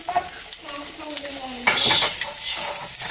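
Chopped onions sizzling in hot oil in a nonstick frying pan while a wooden spatula stirs them.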